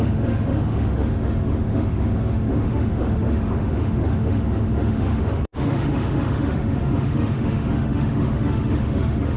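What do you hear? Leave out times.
Steady running noise of a moving freight train heard from aboard an intermodal well car: steel wheels on the rails and the car rattling.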